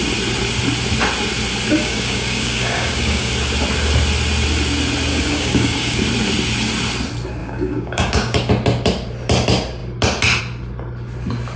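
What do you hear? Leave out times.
Bathroom sink tap running steadily into the basin.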